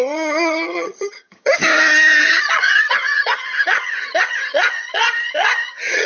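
Loud, hearty laughter: a long run of 'ha' pulses at about two a second. A short wavering, warbling voice sound comes just before it in the first second.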